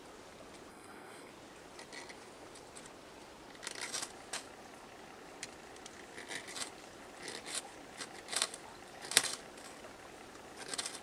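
A run of short, sharp scrapes and clicks from hands working at fatwood tinder to light a fire, starting about three seconds in, the loudest about nine seconds in. A faint steady hiss of running water lies underneath.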